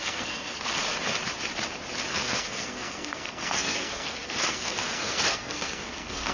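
Oxford 210 tent fabric and its carry bag rustling and swishing in irregular strokes as a folded winter tent is pushed down into the bag.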